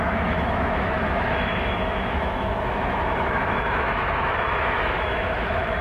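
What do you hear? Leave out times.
Boeing 737-800's CFM56-7B turbofan engines running at taxi power as the airliner taxis and turns to line up on the runway.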